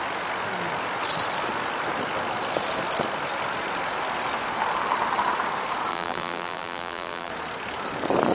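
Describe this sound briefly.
Bicycle riding along a city street with steady tyre and wind noise and traffic around it, broken by a few light clicks and rattles.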